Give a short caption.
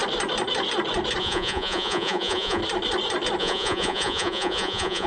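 Ford 3000 tractor's three-cylinder engine being cranked by its starter motor on a cold start: a fast, even beat that does not catch into running.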